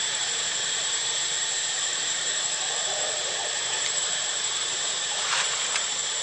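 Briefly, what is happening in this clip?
Steady high-pitched drone of insects in the tree canopy, unchanging throughout.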